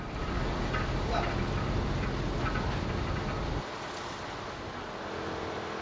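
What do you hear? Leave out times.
Steady machinery hum and rumble heard from a ship's deck, with a faint murmur of voices. The sound changes abruptly several times.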